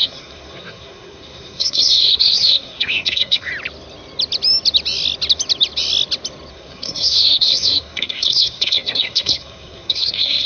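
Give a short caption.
A lark singing.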